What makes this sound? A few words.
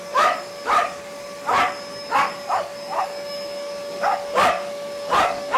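dog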